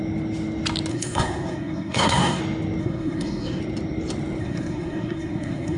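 Metal scissors snipping the red crimped end off a sausage casing with a few sharp clicks, then set down on a hard tabletop with a clatter that rings briefly.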